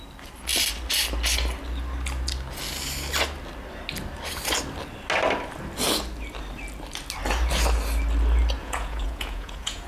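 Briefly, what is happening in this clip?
Close-miked chewing and wet mouth clicks and smacks of people eating meat and rice by hand, with scattered sharp clicks and a low rumble swelling now and then underneath.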